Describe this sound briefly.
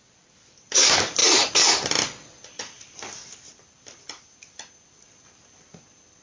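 Fingers scratching and rustling on the nylon fabric of a suitcase pocket.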